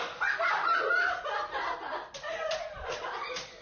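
Girls' voices and laughter, then four sharp hand slaps in quick succession in the second half.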